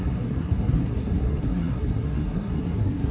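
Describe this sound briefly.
Steady low rumble of jet engines and airflow heard inside the cabin of an Airbus A320-200 coming in to land.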